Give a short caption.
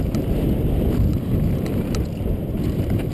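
Downhill mountain bike running fast over a rough, rocky dirt trail, with steady rushing wind noise on the helmet-mounted microphone and the bike's rattles and knocks over stones.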